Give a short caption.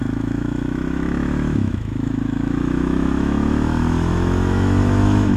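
AJP PR7's single-cylinder engine pulling away under acceleration.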